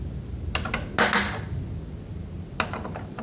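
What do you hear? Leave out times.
Program selector dial of a toy AEG Öko-Lavamat washing machine turned by hand, clicking through its settings in short runs of sharp clicks with pauses between.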